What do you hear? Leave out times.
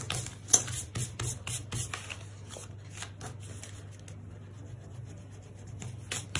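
Pencil eraser rubbing out pencil lines on thin card, in short spells of soft scrubbing, with the card handled and pressed flat between them.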